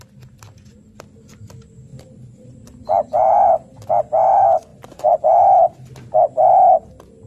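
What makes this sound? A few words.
dove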